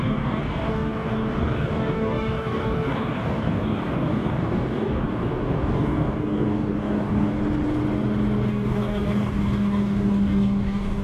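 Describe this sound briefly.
Self-propelled forage harvester chopping maize and blowing it into a silage trailer, with the diesel engines of the harvester and a Case IH Optum tractor running steadily under load alongside.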